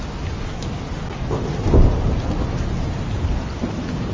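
Steady rushing noise of heavy rain and surging floodwater, with one louder low boom about one and a half seconds in.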